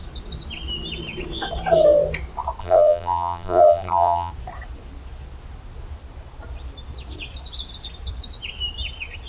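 A rooster calls in a run of loud, short notes with bending pitch, starting about one and a half seconds in and lasting about two and a half seconds. High, quick chirps of small wild birds sound near the start and again near the end.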